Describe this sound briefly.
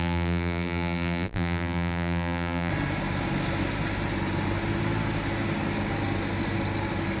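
Diesel engines of Doosan crawler excavators and a Hyundai dump truck running steadily under work, with short hisses now and then.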